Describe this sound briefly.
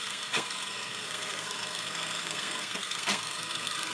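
Milling machine spindle running as a carbide countersink drill, used as a centre drill, spots a start for a hole in a casting.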